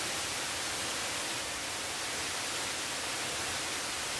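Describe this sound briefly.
Waterfall cascading down a stepped rock face: a steady, bright rushing hiss of falling water with little low rumble, unchanging throughout.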